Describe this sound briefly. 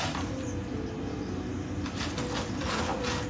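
A cat scratching and digging in litter in a plastic litter box, a run of quick scrapes repeated in two bouts.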